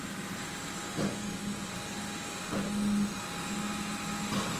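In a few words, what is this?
vacuum cleaner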